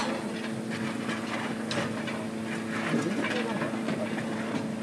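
D51 steam locomotive standing in steam, hissing in irregular spurts over a steady low hum.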